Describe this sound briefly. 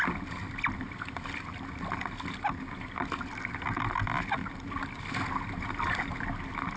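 Water rushing and splashing along the hull of a paddled race boat as it moves upstream at speed, with irregular sharp splashes and knocks from the paddle strokes.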